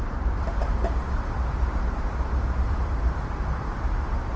creaking trees, moved by wind and accompanied with football derby sonic impression
Maribor, Slovenia, March 2013